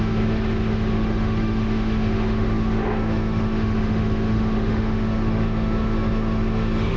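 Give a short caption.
Heavy road-construction machinery engine running steadily at a constant speed: a continuous low, even hum with no revving.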